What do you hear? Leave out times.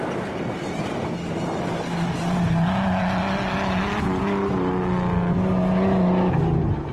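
Race vehicle's engine running hard on a dirt track, its pitch stepping up and down several times as the throttle is worked.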